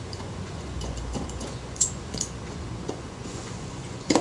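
Light metal ticks and clicks as a small screwdriver backs a tiny screw out of a Kodak Retina IIIc's light meter and the meter housing is lifted off the top plate. A quick run of sharper clicks comes near the end.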